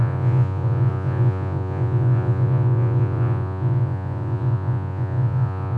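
Electric fondant sheeter's motor running with a steady hum while a sheet of fondant is fed through its rollers.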